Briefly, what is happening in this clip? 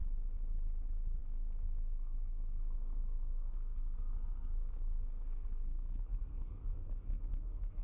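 Steady low rumble of a car engine idling, heard from inside the cabin through a dash cam's microphone.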